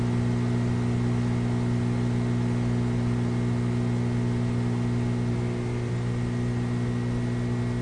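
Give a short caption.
A steady low hum with a faint hiss under it, unchanging throughout.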